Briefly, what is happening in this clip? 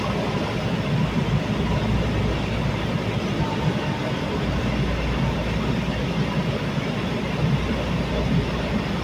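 Light-rail train running at speed, heard from inside the passenger car: a steady, even rumble.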